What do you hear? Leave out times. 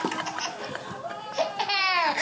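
Baby laughing.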